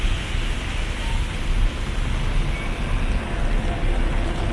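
Steady hiss of rain falling, over a low rumble.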